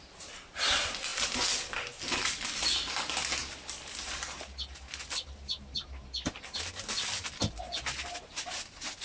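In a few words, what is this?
plastic film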